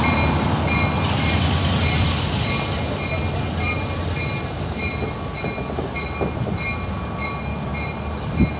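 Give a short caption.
A Baldwin-Lima-Hamilton RS4TC diesel locomotive rumbling as it rolls slowly along the track.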